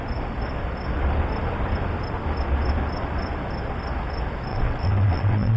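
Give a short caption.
Insects chirping in a high, steady, evenly repeating pulse.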